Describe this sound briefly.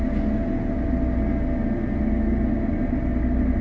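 Steady mechanical hum made of several held tones, with a few faint clicks.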